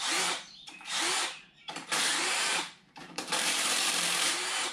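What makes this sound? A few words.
power drill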